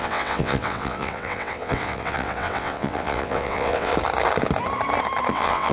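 Fireworks display: a dense, continuous crackling of firecrackers and bursting shells, with a dozen or so sharper bangs scattered through it. Near the end a steady whistle-like tone is held for over a second.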